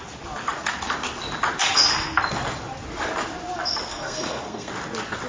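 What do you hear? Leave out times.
Table tennis balls clicking off bats and tables at several tables in a sports hall, an irregular patter of light ticks, with voices talking among the players.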